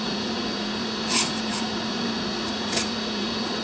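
Steady electrical hum with a faint high whine over it, broken by a sharp click about one and a half seconds in and a fainter click about three seconds in.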